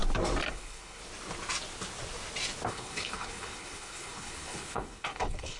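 Clunks and knocks of someone climbing out of a pickup truck's cab: a loud low thump at the start, a few light clicks, then a sharp click and a thump near the end as the truck door is shut.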